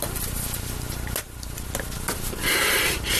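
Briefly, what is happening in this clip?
Movement noise from a person signing close to a webcam microphone: a few sharp taps and clicks.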